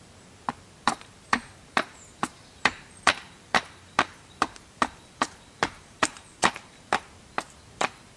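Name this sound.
wood chopping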